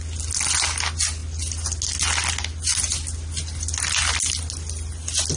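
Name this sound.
slime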